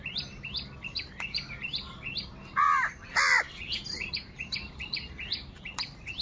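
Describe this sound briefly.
House crows cawing at intervals, a dozen or so harsh caws, some single and some in quick pairs or runs, over a constant fast, high chirping of small birds.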